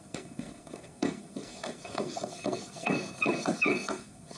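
Garden pump sprayer being hand-pumped to push engine oil through a hose into a Gen 3 Hemi's oil passages for priming. A few knocks come first, then quicker strokes, with a short squeak on each stroke from about three seconds in.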